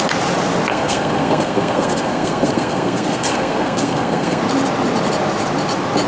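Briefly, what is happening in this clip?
A pen writing on paper: faint scratching with small scattered ticks from the tip, over a steady low room hiss.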